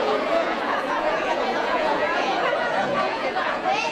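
Audience chatter: many voices talking over one another at once, with no single speaker standing out.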